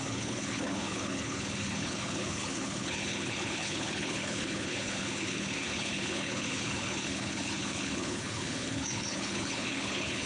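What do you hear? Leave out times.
An engine running steadily, a low hum over a broad hiss.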